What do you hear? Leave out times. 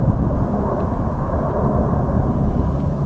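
Large turboprop air tanker flying overhead: a steady low engine drone.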